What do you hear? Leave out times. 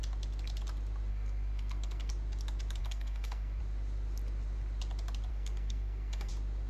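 Computer keyboard typing in short bursts of keystrokes with brief pauses between, over a steady low hum.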